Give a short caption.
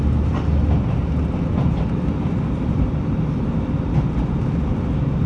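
KiHa 75 diesel railcar running at speed, heard from inside the passenger cabin: a steady low rumble of engine and wheels with a constant hum.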